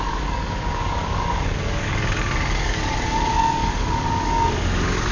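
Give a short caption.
Road traffic passing: a steady rumble of cars and heavier vehicles.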